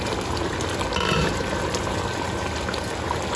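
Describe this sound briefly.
Pot of chicken and potato curry gravy boiling on the stove, a steady bubbling.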